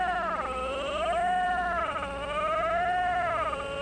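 A siren-like wailing tone that rises and falls slowly in pitch, one swell about every second and a half.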